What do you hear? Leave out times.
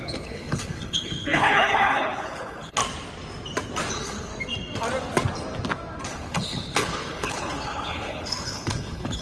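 Badminton rackets striking a shuttlecock during a doubles rally.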